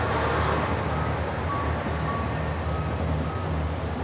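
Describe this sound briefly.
Diesel railcar engine running steadily with a low hum.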